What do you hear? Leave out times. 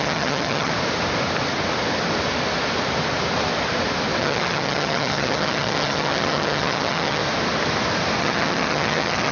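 Steady rush of a tall waterfall pouring onto rocks and into the stream below.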